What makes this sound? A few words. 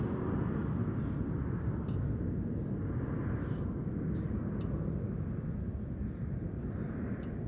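engine noise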